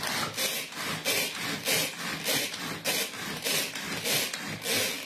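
Manual pull-cord food chopper chopping dried cranberries: a rapid, rasping series of strokes, about three a second, as the cord is pulled again and again. It stops abruptly near the end.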